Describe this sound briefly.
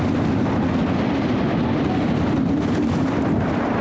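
Storm wind and heavy surf on the open sea, making one steady, unbroken rushing noise.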